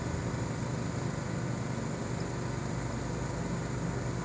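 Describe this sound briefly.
A motor running steadily, a constant hum with several fixed pitches and an even hiss over it.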